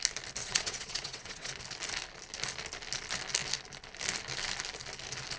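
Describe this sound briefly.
Ice cubes in water stirred with a paper straw in a thin plastic takeout cup: a continuous rattle of many small clicks as the ice knocks against the straw and the cup wall.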